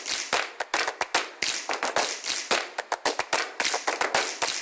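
Hand claps in quick, uneven succession, several a second, each sharp with a short ringing tail.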